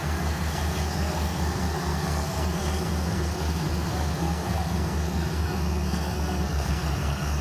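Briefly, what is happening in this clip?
Two Ford diesel tractors at full throttle under heavy load, pulling against each other in a tug-of-war. A deep, steady, pulsing engine note with no let-up.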